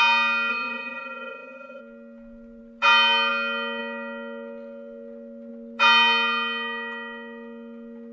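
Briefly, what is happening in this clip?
Small church bell tolling slowly.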